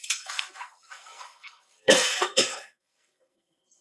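Soft rustling, then a man coughing twice in quick succession about two seconds in.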